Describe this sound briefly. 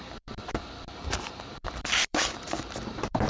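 Trading-card pack wrappers being handled and torn open, crinkling and tearing in irregular bursts with quieter gaps between.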